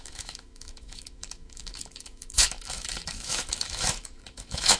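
Foil wrapper of a Donruss Optic basketball card pack being torn open and crinkled. After quiet handling, the loud tearing and crinkling starts about halfway in.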